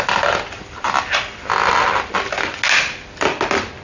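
Latex twisting balloons rubbing against each other and the hands as an inflated balloon figure is handled, in irregular scraping bursts, with one sharp click about three seconds in.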